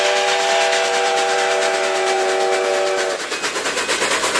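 Steam locomotive's chime whistle blowing a long, steady chord that cuts off about three seconds in, leaving the train's running clatter with a quick, regular beat.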